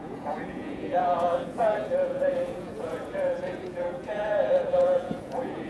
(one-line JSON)
{"title": "Occupy Vienna, Heldenplatz", "date": "2011-10-15 12:30:00", "description": "100 people singing together on Heldenplatz.", "latitude": "48.21", "longitude": "16.36", "altitude": "177", "timezone": "Europe/Vienna"}